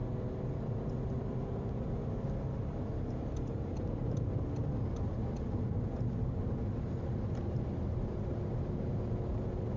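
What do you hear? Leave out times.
Volkswagen Golf Mk7 heard from inside the cabin while accelerating at high speed, from about 100 to nearly 200 km/h. Steady engine drone with heavy road and wind noise; the drone climbs slowly in pitch and grows a little louder.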